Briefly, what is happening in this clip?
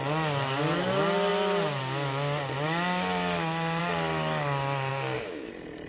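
Chainsaw running at high revs through a series of cuts into a tree trunk.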